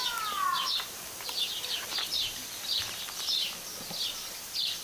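Small songbirds chirping, short high calls repeating two or three times a second. In the first second a longer, lower call with an arching pitch fades out under them.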